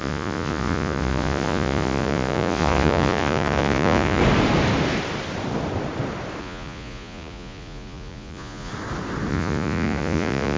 Soirée. Vagues calmes pendant la marée haute. Micros à même le sable.
Evening. Peacefull waves during the high tide. Closer.
April 2019.